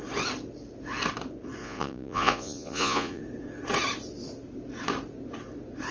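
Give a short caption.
Axial SCX24 Deadbolt mini RC crawler's tyres and chassis scraping and scrabbling on stone blocks.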